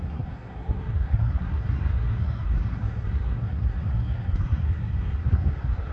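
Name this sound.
truck engine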